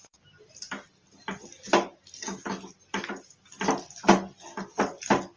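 A spoon stirring thick, wet ground chutney in an aluminium pan: a run of short, wet scraping strokes, about two a second, starting about half a second in.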